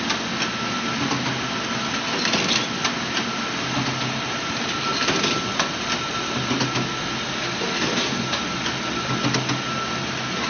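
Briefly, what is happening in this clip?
Bourg BST20 booklet-making system, with two collator towers feeding a wire stitcher and folder, running in production.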